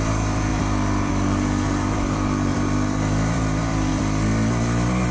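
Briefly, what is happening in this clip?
Dirt bike engine running under way, its pitch rising and falling with the throttle.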